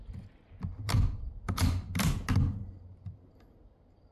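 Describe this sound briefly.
Savage MKII FV-SR .22 LR bolt-action rifle firing through a Primary Weapons System BDS-22 rimfire suppressor.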